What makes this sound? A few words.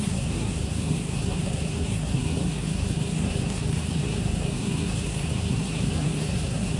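pressure washer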